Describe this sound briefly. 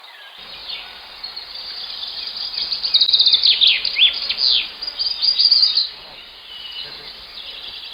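Birds chirping faintly.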